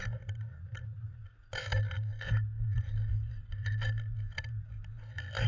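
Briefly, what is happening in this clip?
Underwater sound from an action camera in its waterproof housing, mounted on a cod jigger: irregular clicks, clinks and scrapes as the metal jigger and hook knock about on the line, over a steady low hum.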